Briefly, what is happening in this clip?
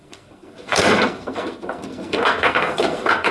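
Foosball table in fast play.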